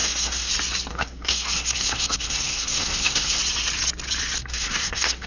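Fine 800-grit sandpaper rubbed quickly back and forth by hand over the plastic sleeve of a hex L-key, a rapid scratchy hiss of short strokes that wears away the sleeve's embossed size text. The rubbing eases off near the end.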